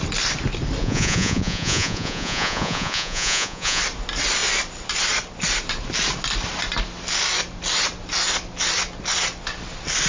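Aerosol spray paint can sprayed in a long series of short hissing bursts, about two a second, as black paint goes onto CV axle half-shafts.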